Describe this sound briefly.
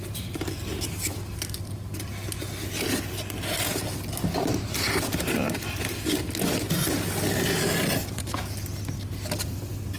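Cardboard shipping box being torn open by hand: tearing and scraping of cardboard in short spells.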